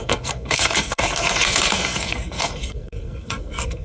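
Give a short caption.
Handling sounds from unboxing a Google Pixel Fold case: the cardboard box and plastic case scrape, rub and click.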